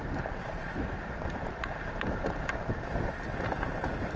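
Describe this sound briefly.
Dog sled running along a packed snow trail: a steady rushing noise of the runners over the snow.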